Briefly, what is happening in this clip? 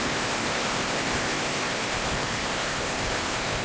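Waterfall pouring down steep rock slabs in a steady, even rush of water.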